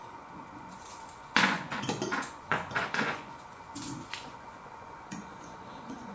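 A fork scraping and clinking against a plate while food is gathered up, with a burst of sharp scrapes in the middle and a few lighter clicks after.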